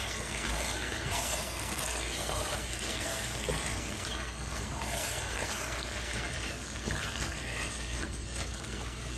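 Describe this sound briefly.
Raw rice and chicken gizzards in tomato sauce sizzling in a nonstick pot while being stirred, with irregular scraping strokes of a plastic spatula through the rice.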